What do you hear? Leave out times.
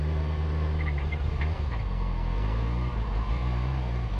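Sport motorcycle engine running at low revs while the bike rolls slowly in low gear.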